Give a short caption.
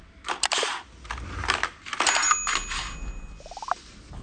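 Clear plastic blister packaging for RAM and an SSD being handled, crackling and tapping in quick irregular bursts.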